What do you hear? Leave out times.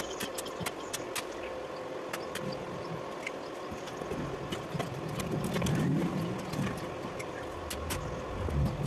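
Stick welding on a wheelbarrow's steel frame: clusters of sharp crackling clicks from the arc over a faint steady hum, with a few dull knocks as the frame is handled.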